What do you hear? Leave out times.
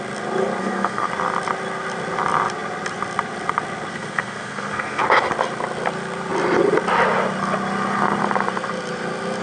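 ATV engine running steadily at a fairly even pitch, with a quad stuck in a water-filled mud hole and scattered sharp knocks.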